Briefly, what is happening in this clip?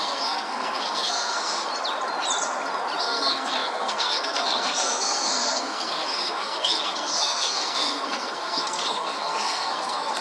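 A flock of Eurasian siskins calling, many short high twittering chirps overlapping in clusters that come and go. A steady rushing hiss runs underneath.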